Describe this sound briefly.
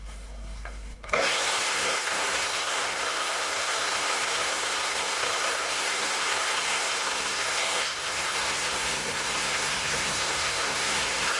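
Electric jigsaw, clamped upside down in a bench vise, cutting a block of wood with a steady, even running noise.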